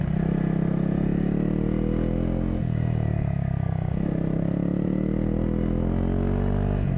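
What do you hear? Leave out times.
Honda CRF250 Rally's single-cylinder engine running on the move.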